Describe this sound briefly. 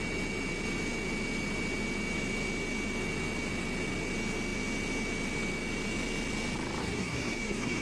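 Steady engine and airflow noise inside an airliner cabin in flight, a low, even rush with a steady high whine running through it.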